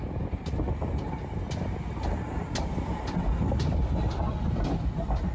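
GWR Large Prairie 2-6-2T steam tank engine and its coaches rolling past at low speed: a steady low rumble of wheels on track, with sharp clicks over the rail joints about once a second.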